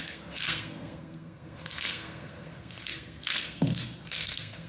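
Small plastic bottles and packaging being handled in a cardboard box: several short bursts of rustling and clacking as a toddler rummages through it.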